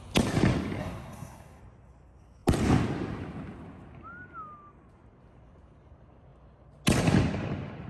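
4-inch canister firework shells firing: four sharp booms, each trailing off in a long rumbling echo, two about a second and two seconds in and two more near the end, as shells launch from the mortar tube and burst overhead.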